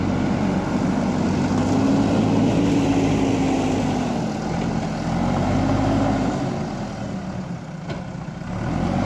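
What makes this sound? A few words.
backhoe loader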